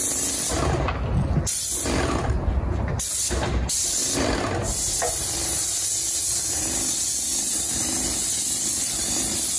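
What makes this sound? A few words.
paint sprayer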